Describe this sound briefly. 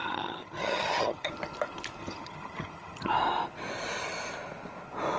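Close-miked chewing of tender beef and rice: wet mouth clicks and smacks.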